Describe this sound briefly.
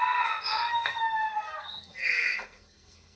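Bird calls.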